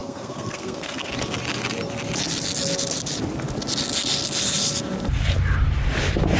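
Scissors cutting through a large sheet of heavy fabric: a run of rapid snipping, with two louder stretches of cutting in the middle. After about five seconds the background changes to a low rumble, with a few rustles near the end.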